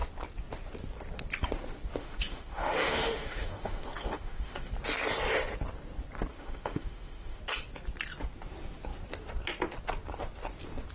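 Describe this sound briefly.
Close-miked chewing and biting of pork and rice eaten by hand, full of short crunches and clicks.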